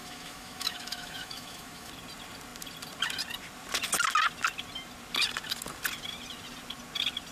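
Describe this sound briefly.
Close hand-sewing noises from paper-backed fabric hexagons being handled and stitched with needle and thimble.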